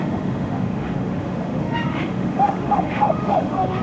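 A dog yapping in a quick run of short, high barks, about four a second, starting about two seconds in, over a steady low background hum.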